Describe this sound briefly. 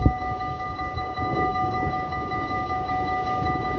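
Dutch automatic half-barrier level crossing's warning bells ringing steadily while the barriers are down, a constant high, multi-toned ding.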